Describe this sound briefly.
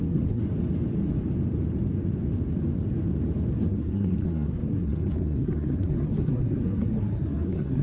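Steady low rumble of a jet airliner's engines and rushing air, heard inside the passenger cabin during the climb after takeoff.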